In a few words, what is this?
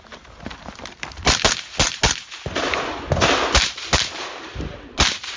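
rifle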